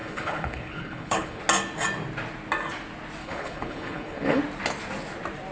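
Metal spoon clinking and scraping against a steel kadai as fried pointed gourds are lifted out of the oil: a handful of separate clinks spread across a few seconds.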